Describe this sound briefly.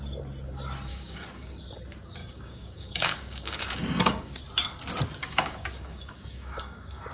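Knife slicing a tortilla-wrapped roll on a plastic cutting board.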